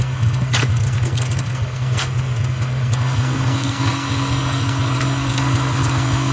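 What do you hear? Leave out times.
A steady low machine hum, with scattered small clicks and taps.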